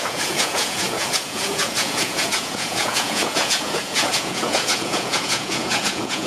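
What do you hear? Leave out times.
Steam-hauled passenger train pulling out past the platform: coach wheels clicking rapidly and steadily over the rail joints, over the hiss of steam from the locomotive, Bulleid West Country-class 34007.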